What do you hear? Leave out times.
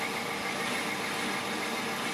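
Metal lathe running steadily.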